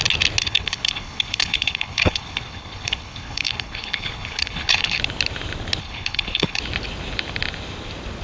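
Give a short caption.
Rapid, irregular clicking and crackling of skis running over rutted spring snow, picked up by the skier's action camera.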